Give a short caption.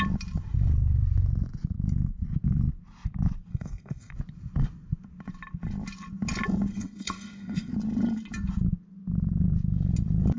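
Kittens pawing at toy mice inside a clear hard toy tube: scrapes, clicks and knocks of paws and toys against the shell, over a low rumble.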